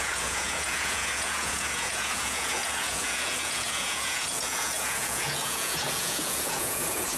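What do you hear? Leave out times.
Small steam tank locomotive giving off a loud, steady hiss of steam as it moves slowly past close by.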